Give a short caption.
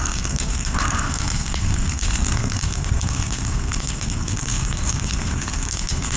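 A heap of weeds and dry grass, with wood and kerosene added, burning.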